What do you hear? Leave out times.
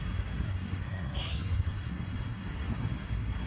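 Road traffic at a busy roundabout: a steady low rumble of car, minibus and motorbike engines and tyres.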